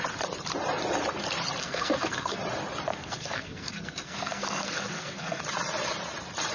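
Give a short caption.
Wet, gritty dirt crumbled and squeezed by hand, its grains trickling and splashing into a basin of water, with a couple of sharper crunches.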